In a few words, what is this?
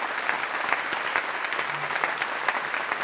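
applause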